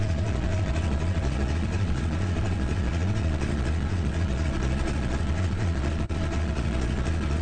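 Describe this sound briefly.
Ford 5.0 (302) V8 with a T6 semi-truck turbo and blow-through carburettor, idling steadily while it warms up after a cold start.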